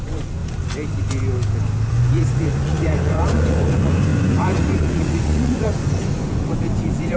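A river motor ship's diesel engine running with a steady low hum that grows louder and rises slightly in pitch about a second in, under passengers' chatter on deck.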